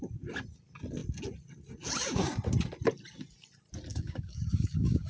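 Close handling noise: irregular scrapes, rasps and knocks right at the microphone as the camera and a freshly caught snakehead are handled in a wooden boat.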